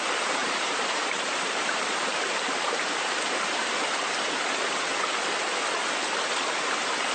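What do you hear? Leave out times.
Nature-sounds recording of flowing water: an even, unbroken rushing hiss with no change in level.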